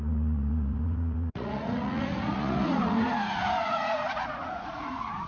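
A steady low car-cabin hum, then after a cut about a second in, a car's tyres squealing in long wavering glides while its engine revs up and down as it slides.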